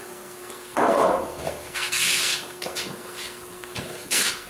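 Handling noise from tools in a surfboard shaping room: a sharp knock about a second in, then fainter rubbing and scraping of wood and tools, over a faint steady hum.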